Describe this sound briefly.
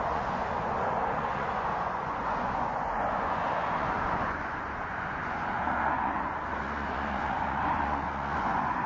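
The jet engines of an Emirates Boeing 777-300ER, GE90-115B turbofans, running steadily at low taxi thrust with a continuous jet hiss.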